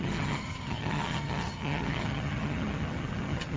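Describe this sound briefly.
City street traffic: cars, vans and motorcycles running in queued, slow-moving traffic, a steady low rumble of engines and road noise.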